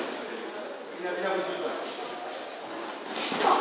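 Indistinct talk from several people, echoing in a large hall, with a short, louder noise near the end.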